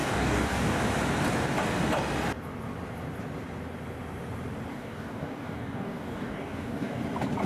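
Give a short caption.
Electric commuter train running.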